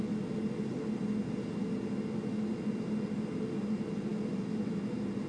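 Steady low mechanical hum, with a faint high steady tone above it and no change throughout.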